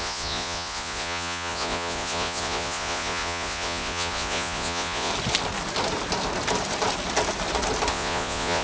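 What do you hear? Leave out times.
Steady rain falling, growing heavier: a continuous hiss thick with the ticks of individual drops striking nearby surfaces.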